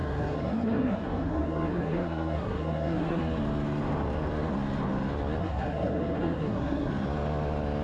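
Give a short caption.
Honda CRF150RB dirt bike's four-stroke single-cylinder engine being ridden hard.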